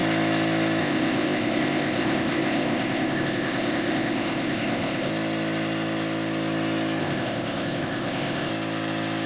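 Small engine of a test dredge running steadily at constant speed, driving the pump that supplies the dredge's water flow.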